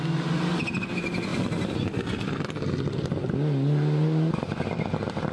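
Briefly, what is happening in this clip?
Mitsubishi Lancer Evolution IX rally car's turbocharged four-cylinder engine accelerating hard along a special stage. The engine note climbs and drops back repeatedly as it shifts up, across several separate passes.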